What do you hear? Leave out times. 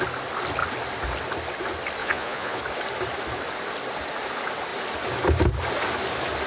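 River rapids rushing around an open canoe.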